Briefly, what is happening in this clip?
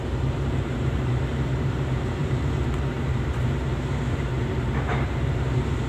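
Excavator's diesel engine running steadily at idle, heard from inside the operator's cab as an even low hum.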